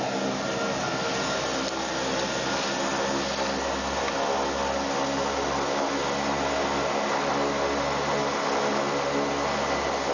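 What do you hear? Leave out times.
Twin Otter floatplane's turboprop engines and propellers running loud, heard from inside the cabin, with a steady high turbine whine over the propeller drone.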